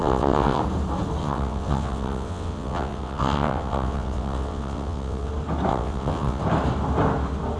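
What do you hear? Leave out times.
Several hydraulic excavators running, their diesel engines giving a steady low hum, while the buckets dig and scrape through broken concrete and rubble, with irregular crunches and clatters of debris several times.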